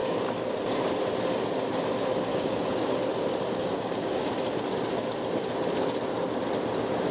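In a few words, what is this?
diesel locomotive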